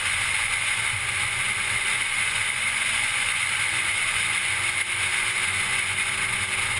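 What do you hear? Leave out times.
A car driving on a winding road, heard from inside the cabin: a loud, steady rush of road and wind noise, under which the engine note rises slowly several times as the car accelerates.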